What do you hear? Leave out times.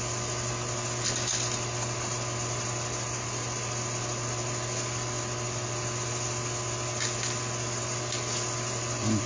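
Steady hum of running equipment made of several fixed tones. Over it come a few short, sparse clicks and taps as small carburetor parts and tools are handled.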